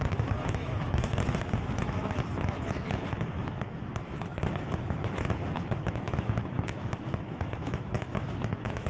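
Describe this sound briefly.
Aerial fireworks display: a dense, continuous barrage of shell bursts, with rapid bangs and crackling over a low rumble.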